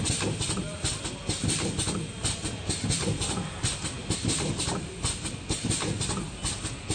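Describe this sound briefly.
Four-side-seal alcohol wipe packaging machine running: a fast, steady, repetitive mechanical clatter with a pulsing hiss.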